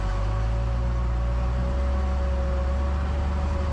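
Heavy diesel engines running steadily, heard from inside the cab of an Autocar dump truck, with a Claas self-propelled forage harvester chopping corn alongside. The sound is a deep, even drone with a steady whining tone above it.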